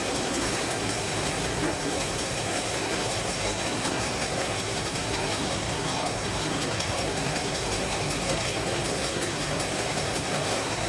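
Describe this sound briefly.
Aluminium foil doctoring and rewinding machine running steadily: its AC variable-speed drive and rollers give a constant hum and whir as the foil web unwinds, is slit and rewinds onto cores.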